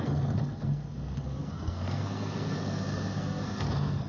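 Fiat-Hitachi W190 wheel loader's diesel engine working steadily under load as the bucket scoops rock and lifts. A high whine rises about two seconds in and holds as the boom goes up. A loud clatter of rock comes near the end.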